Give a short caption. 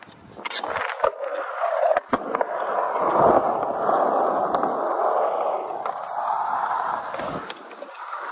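Skateboard wheels rolling on smooth skatepark concrete, the rolling noise swelling and fading as speed changes. Sharp clacks of the board's tail and landings come several times.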